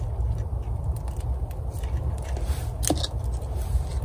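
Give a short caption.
Scattered small snaps and crackles of dry birch twigs.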